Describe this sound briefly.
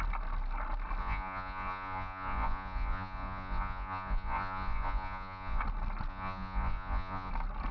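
Bicycle rolling along a leaf-covered dirt trail, heard through a handlebar-mounted camera: a steady rumble from the tyres and frame vibration, with scattered small knocks and rattles.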